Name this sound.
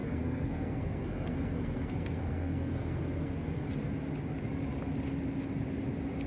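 machine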